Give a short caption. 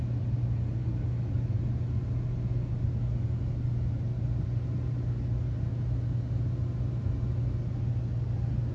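Interior noise of a moving GO Transit bilevel passenger coach: a steady low hum over an even rumble that doesn't change.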